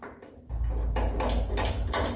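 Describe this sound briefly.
Handling noise of an aluminium bracket and a hand screwdriver against a band saw's steel column as a screw is fitted.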